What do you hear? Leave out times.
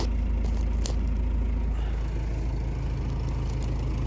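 Tractor engine idling steadily, with short crackles and scrapes of a pocket knife slitting the plastic wrap on a row of straw bales.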